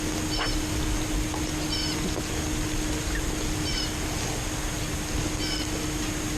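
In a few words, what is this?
bird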